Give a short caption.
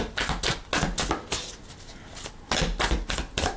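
Tarot cards being shuffled by hand: clusters of quick papery card clicks come and go.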